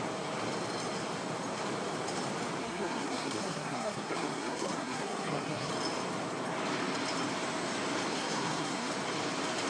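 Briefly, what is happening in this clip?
PP tape extrusion line running under test, a loud, steady mechanical din. A faint steady whine rises out of it for much of the time.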